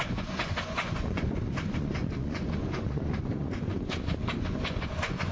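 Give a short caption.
Steam traction engine hauling a loaded timber trailer, its exhaust beating in a quick, even rhythm.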